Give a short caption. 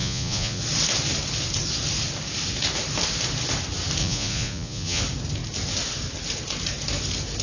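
Dry leaves and twigs crackling and rustling at a smoking garden brush fire, with many small sharp snaps.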